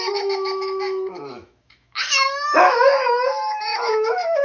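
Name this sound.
dog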